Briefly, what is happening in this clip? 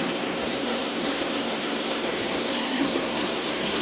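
Steady loud hiss of release agent being sprayed and blown onto the die of a 1250-ton cold chamber die casting machine, misting the air.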